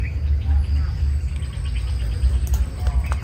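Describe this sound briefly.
Outdoor ambience: a steady high insect drone with scattered short bird or insect chirps, over a low rumble.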